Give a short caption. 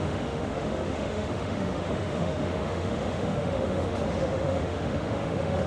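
Steady drone of a river boat's engine over rushing water.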